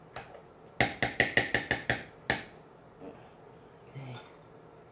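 A spoon knocked rapidly against the rim of a mixing bowl, about eight sharp taps in a little over a second and then one more, to shake off the casserole mixture clinging to it.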